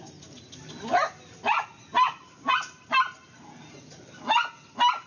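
A dog barking in short, sharp, high barks, about two a second, starting about a second in, with a brief pause a little past the middle.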